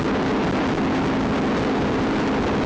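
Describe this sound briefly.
Loud mini motorcycle engine running as the bike cruises down the road, with wind rushing over the microphone.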